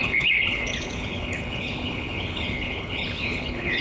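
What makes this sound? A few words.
bird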